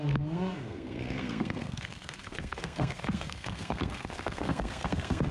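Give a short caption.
A big old man pine falling: after a short pitched drone that rises and dies away, a long run of dense cracking, snapping and rustling as the trunk leans over and crashes down through its branches.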